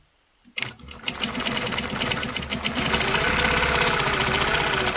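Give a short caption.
Quilting machine stitching along an acrylic ruler for ruler-work quilting.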